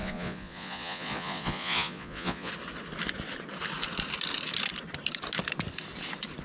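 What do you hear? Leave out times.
A dog panting in repeated spells.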